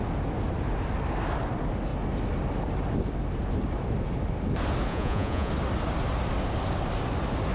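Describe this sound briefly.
Steady wind rush on the microphone over tyre and road noise from a vehicle driving at speed on a narrow bitumen road.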